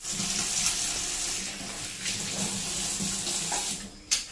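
Kitchen tap running into a stainless steel sink while hands rinse something under the stream. The flow drops away about four seconds in, followed by a single sharp click.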